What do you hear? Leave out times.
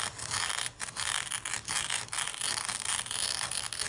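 Pink moldable sand crunching as a clear glass is pressed down through it onto a mirror: a dense, gritty crunching and grinding of sand against glass.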